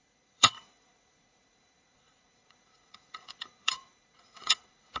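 A single sharp shot from a Weihrauch HW100S .22 sub-12 PCP air rifle about half a second in. From about two and a half seconds in comes a run of small sharp clicks and knocks.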